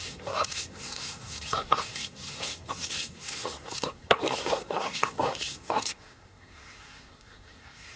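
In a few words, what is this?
grinding stone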